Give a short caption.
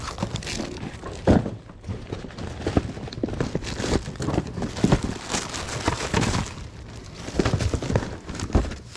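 Hands rummaging through a bin of boxed and bagged goods: cardboard boxes knocking, sliding and thudding against each other, and plastic packaging crinkling, in irregular bursts of handling.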